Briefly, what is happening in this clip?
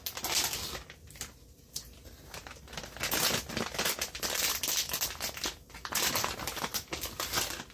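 Plastic bag of shredded cheese crinkling as it is handled, in irregular bursts.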